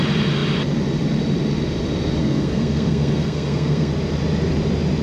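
Skyranger Swift 2 microlight's engine and propeller running steadily at low power with the throttle pulled back, a constant low hum under a steady hiss of airflow in the cockpit. Part of the higher hiss drops away about a second in.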